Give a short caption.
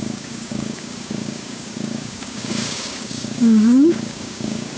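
Calico mother cat purring steadily while her newborn kittens nurse. Short high squeaky calls, typical of newborn kittens, come a few times.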